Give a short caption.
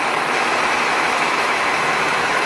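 Steady city road-traffic noise with an engine idling: an even hiss with a faint low hum that comes and goes.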